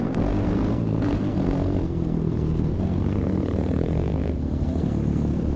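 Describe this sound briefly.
Yamaha Raptor 700R sport quad's single-cylinder engine running hard at riding speed, its pitch rising and falling again and again as the throttle is worked, heard close up from the rider's seat.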